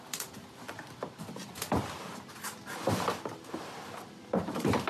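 Black plastic compost bin rolled by hand across concrete to mix the compost inside, giving irregular knocks and thuds, with several close together near the end.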